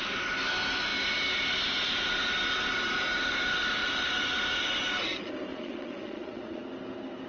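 RIDGID power tool running loudly and steadily, then switched off a little under five and a half seconds in, its motor winding down and fading.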